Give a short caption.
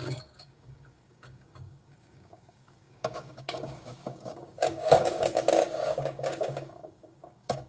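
Metal drain snake scraping and rattling inside an old, partly clogged sink drain pipe. It comes in short scrapes and clicks.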